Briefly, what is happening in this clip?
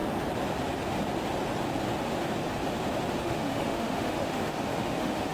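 Loud, steady rushing of a waterfall and white-water river rapids.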